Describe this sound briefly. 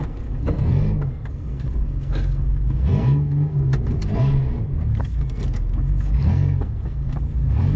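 Mitsubishi Pajero's V6 engine working under load on a trial course.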